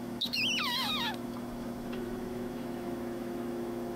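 A brief, faint, high warbling tone that slides downward in pitch over about a second, starting about half a second in, over a faint steady low hum.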